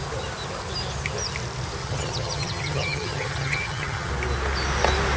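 Wild birds at a pond: small songbirds chirping and ducks quacking faintly. A low steady rumble comes up about three and a half seconds in.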